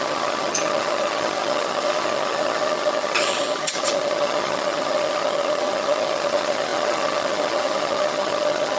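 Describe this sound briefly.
Electric welding arc running continuously: a steady hiss with a constant high hum, and a few faint clicks.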